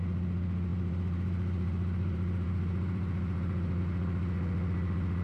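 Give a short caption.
Komatsu D58P bulldozer's diesel engine running steadily under load as its blade pushes dirt: a deep, even drone with a faint high whine above it.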